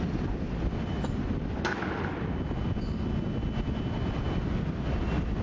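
Steady, loud rumble of running cement-plant machinery, with one sharp knock about one and a half seconds in.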